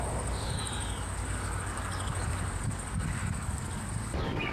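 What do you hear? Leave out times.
Horses shifting on grass in a pasture, a few soft hoof thuds over a steady low outdoor rumble.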